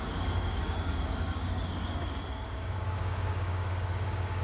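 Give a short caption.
Diesel commuter-rail locomotive running with a deep, steady rumble.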